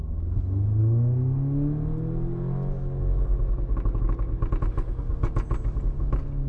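Audi S3's turbocharged 2.0-litre four-cylinder, remapped and with an aftermarket exhaust, revved up in first gear toward about 5,000 rpm. The throttle is then released, and the exhaust fires a rapid machine-gun string of pops and crackles for about three seconds as the revs fall. It then settles to a steady lower engine note near the end.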